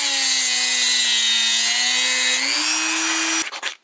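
A high-speed rotary tool with a cut-off wheel whines as it cuts a nylon standoff. Its pitch sags as the wheel bites into the nylon and climbs back shortly before the motor sound cuts off near the end.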